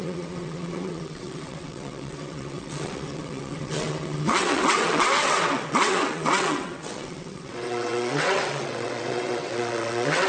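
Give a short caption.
Two V12 race-car engines in a pit garage. First the Lamborghini Murciélago RS-V's V12 idles steadily and is blipped in quick bursts.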